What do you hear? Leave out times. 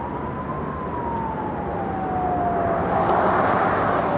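A siren wailing.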